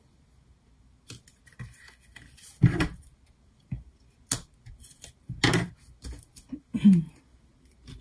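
Handling of paper and cardstock: backing liners are peeled off foam adhesive strips and the card layer is shifted on the desk, making a scatter of short scrapes, crinkles and clicks. A throat is cleared about halfway through.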